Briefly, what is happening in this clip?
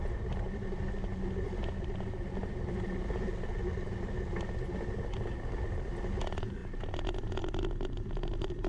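Steady wind rumble on the microphone, with rolling noise from travelling along a paved trail.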